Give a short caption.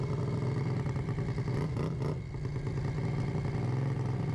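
Racing lawnmower engine running at a steady, even speed, close to the microphone.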